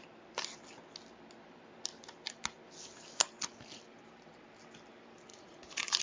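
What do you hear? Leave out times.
Foil wrapper of a baseball card pack handled in gloved hands.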